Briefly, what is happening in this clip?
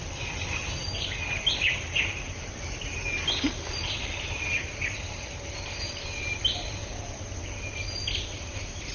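Outdoor ambience of birds giving short chirps at irregular intervals over a steady, high-pitched drone of insects.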